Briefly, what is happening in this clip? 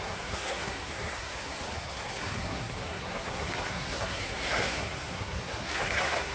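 Small Black Sea waves lapping and washing over a shore of shells and pebbles, with a handful of sharper splashes.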